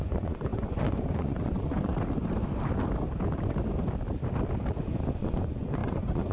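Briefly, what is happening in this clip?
Wind buffeting the microphone of a motorcycle at riding speed: a loud, steady rumble.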